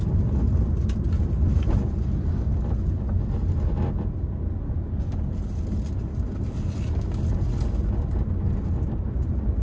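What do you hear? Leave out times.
Honda Brio being driven, heard from inside the cabin: a steady low rumble of engine and road noise. A few brief clicks sound now and then.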